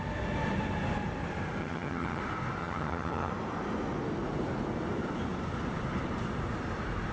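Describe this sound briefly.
Freight train passing close by, hauled by an SBB Cargo class 482 (Bombardier TRAXX) electric locomotive.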